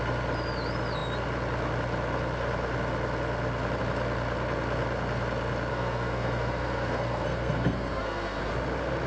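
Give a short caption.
Engine of an Al-Jon Model 400 logger/baler running steadily.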